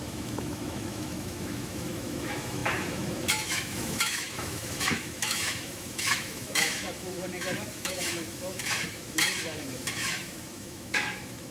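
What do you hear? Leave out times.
Shredded cabbage, carrot and peppers stir-frying in a large wok, with a steady sizzle.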